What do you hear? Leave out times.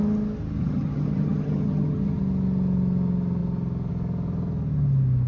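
Dodge Challenger R/T's 5.7-litre Hemi V8 heard from inside the cabin while cruising, a steady low drone whose pitch drops and climbs back several times as the driver eases off and gets back on the throttle.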